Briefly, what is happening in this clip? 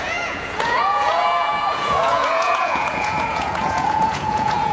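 Youth ice hockey game in an arena: players and spectators calling and shouting, with sticks and puck clacking on the ice and thudding against the boards.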